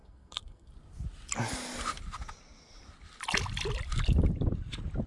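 Shallow water splashing and sloshing as a yellowfin whiting goes back into ankle-deep water at the angler's feet: a short splash about one and a half seconds in, then a longer, louder bout of splashing from about halfway through.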